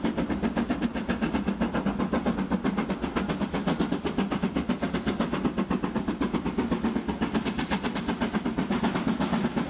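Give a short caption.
BR Standard Class 7 'Britannia' 4-6-2 steam locomotive No. 70000 approaching at speed.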